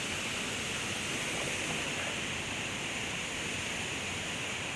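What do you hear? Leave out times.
Steady rush of a shallow creek's water running over a rock bed.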